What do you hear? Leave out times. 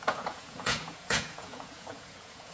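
Sharp wooden knocks of bamboo being worked with a wooden mallet.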